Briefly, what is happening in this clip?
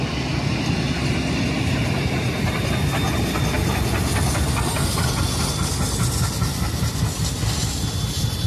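Steam-hauled heritage train rolling past: a steady rumble of wheels on the rails with some steam hiss.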